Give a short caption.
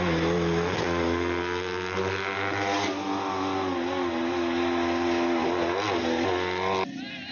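Steyr-Puch 650T rally car's air-cooled flat-twin engine revving hard under acceleration. Its pitch drops and climbs again a few times as it shifts up, and it grows slowly fainter as the car drives away.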